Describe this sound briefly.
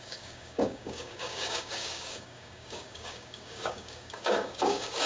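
Thin slotted boards of a divider insert sliding into each other's slots, scraping and rubbing in irregular bursts, with a few sharp knocks as the boards are pushed together.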